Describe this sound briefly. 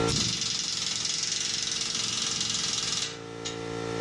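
Steady mechanical drone of compressed-air shop equipment.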